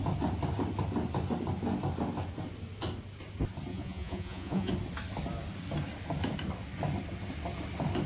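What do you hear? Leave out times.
Chilli chicken sizzling and hissing in a wok over a high gas flame as the pan flares up, with a metal ladle stirring and scraping quickly against the wok.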